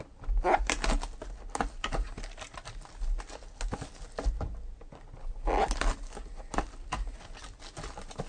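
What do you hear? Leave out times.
Trading-card boxes being handled and opened by hand, with foil wrappers crinkling and tearing and small taps and rustles.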